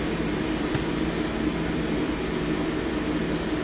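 Steady background hiss with a faint low hum underneath: room tone with no distinct event.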